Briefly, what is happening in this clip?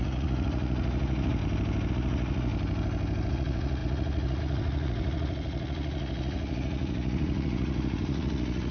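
2016 Aprilia Tuono V4 1100 Factory's V4 engine idling steadily, its loudness dipping and rising a few times.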